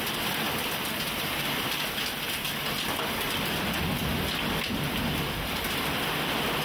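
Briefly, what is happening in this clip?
Hurricane-force macroburst wind driving heavy rain through trees: a loud, continuous rushing roar, with deeper gusts swelling several times.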